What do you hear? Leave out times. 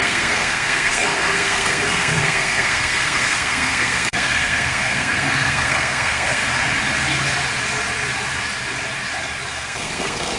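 Steady rushing, water-like noise.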